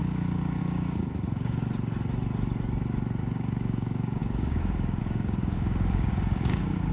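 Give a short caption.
Small gasoline engine of a portable transfer pump running steadily under load, pumping liquid through a hose into a crop-duster's hopper.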